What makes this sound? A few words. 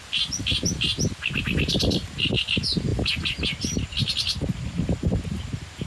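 bird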